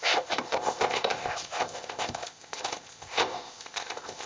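Irregular hard plastic clicks and knocks as the BMW E90's plastic air intake ducting is worked loose by hand, with a sharper knock about three and a half seconds in.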